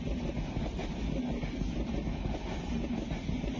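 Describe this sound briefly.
Express train of LHB coaches running through on the near track at speed, wheels clattering over the rails.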